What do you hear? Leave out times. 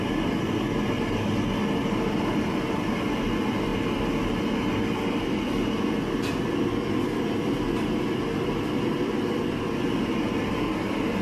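Steady rushing noise of a gas burner under a wok.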